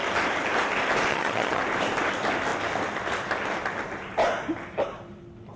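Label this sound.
applause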